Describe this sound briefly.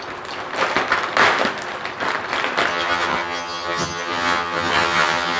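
Plastic mailer bags crinkling and rustling as clothes are unpacked from them.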